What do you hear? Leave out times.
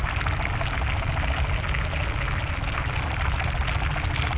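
Steady ambient sound-design bed: a dense fizzing, crackling, water-like noise over a low rumble, with no tune or beat.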